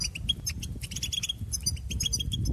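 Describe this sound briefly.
European goldfinch twittering: a steady run of rapid, high chirps and trills. A heavy, uneven low rumble runs underneath.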